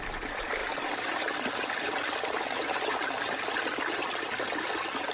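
Shallow stream water trickling and splashing steadily over rocks.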